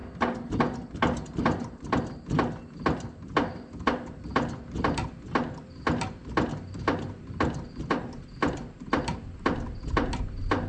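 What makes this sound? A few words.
hand pump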